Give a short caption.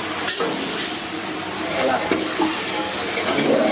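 Food sizzling in hot oil in a large pan as it is stirred, with a steady high hiss and a few sharp knocks of the utensil on the pan.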